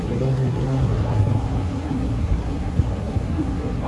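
Steady low rumble of a vehicle engine idling at the curb, with faint voices over it.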